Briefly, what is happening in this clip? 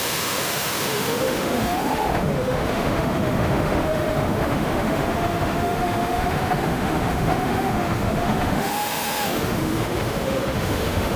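Onboard sound of a radio-controlled model aircraft in flight: its motor and propeller whine, rising and falling in pitch with the throttle, under heavy rushing wind.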